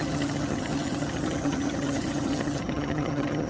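Wood lathe running with a steady hum while a turning tool cuts inside the bore of a spinning 3D-printed wood-fibre PLA and epoxy cylinder. Right at the end the hum starts to fall in pitch as the lathe slows.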